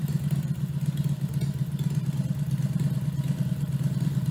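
Homemade 60-degree V-twin minibike engine running at a steady idle, loud and even, with no revving.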